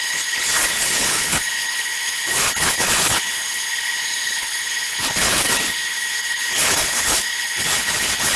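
Wood lathe running with a steady high whine, with five separate bursts of tool-on-wood noise, each about half a second to a second long, as a gouge or abrasive is worked against the spinning black walnut.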